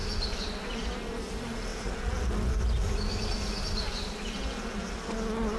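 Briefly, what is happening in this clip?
Honeybees buzzing, a steady hum.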